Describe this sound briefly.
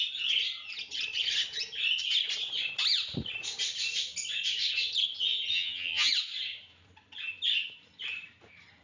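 A flock of budgerigars in an aviary, chattering and squawking continuously with short, busy chirps, with bursts of wing flapping as birds take off and land.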